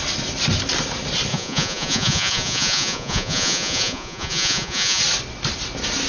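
A square of paper rustling and swishing as hands slide it, line up a fold and press the crease flat, in a series of soft swishes with a few light taps on the tabletop.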